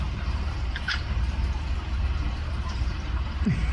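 Cockatiel nibbling and tearing lettuce with its beak: a few brief crisp clicks over a steady low hum, with a short falling squeak near the end.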